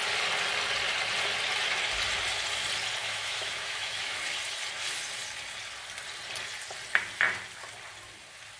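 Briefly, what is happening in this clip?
Fried masala paste and potatoes in a hot non-stick pan sizzling hard as water is poured in, the hiss slowly dying away as the gravy settles to a simmer.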